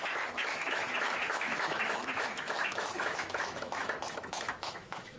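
Small audience applauding, the clapping thinning out and dying away near the end.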